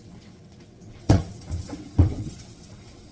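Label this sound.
frying pan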